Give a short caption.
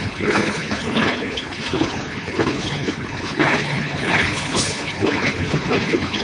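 Passenger train running on the rails, heard from an open carriage doorway: a steady rumble of wheels with frequent irregular clicks and clacks as the wheels pass over rail joints.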